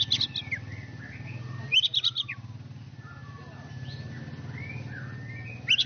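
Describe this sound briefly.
Oriental magpie-robin singing.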